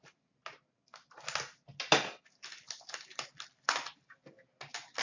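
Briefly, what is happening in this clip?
Upper Deck Trilogy hockey card boxes being unwrapped and opened by hand, with irregular crinkling and tearing of wrapping and the rustle and scrape of cardboard and packs being handled.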